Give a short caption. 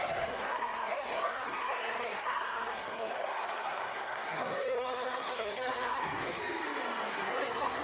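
Live gym sound of a basketball game: a basketball bouncing on the hardwood court amid indistinct crowd voices, echoing in a large hall.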